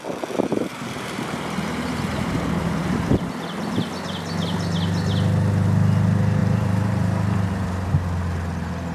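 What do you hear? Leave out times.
Old Johnson outboard motor pushing a small boat away across the water.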